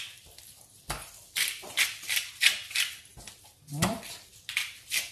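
Hand pepper mill being twisted, grinding peppercorns in short rasping bursts about two or three times a second.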